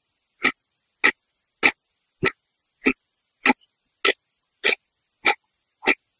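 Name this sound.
clock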